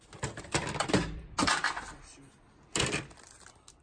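Items being shifted around by hand in a plastic storage tote: rustling and knocking against the plastic in three bursts, about half a second in, around two seconds, and near three seconds.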